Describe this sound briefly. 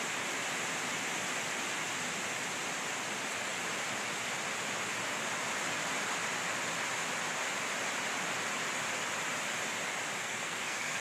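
Heavy typhoon rain pouring down without a break, a dense, steady hiss of water.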